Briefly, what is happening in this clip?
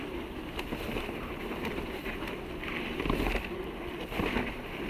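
Electric mountain bike rolling along a rough trail: a steady rush of wind on the microphone and tyre rumble, with a few sharp knocks and rattles over bumps.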